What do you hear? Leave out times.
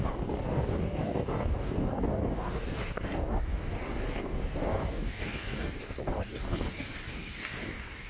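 Wind buffeting the microphone over the steady rush and splash of sea water along a sailing yacht's bow as it moves through the waves.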